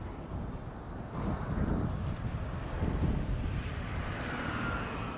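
Road traffic passing on a bridge, a steady rumble that grows louder about one and a half seconds in.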